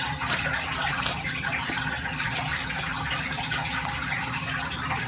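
Steady background hiss and hum, with faint clicks and fabric rustling as the snaps of a baby onesie are pulled open and the onesie is worked off a doll.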